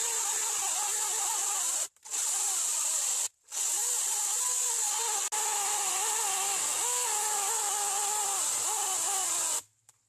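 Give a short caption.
LiTHELi 40-volt 14-inch cordless electric chainsaw running under load, its chain cutting through a log, with a steady high whine that wavers in pitch as it works in the wood.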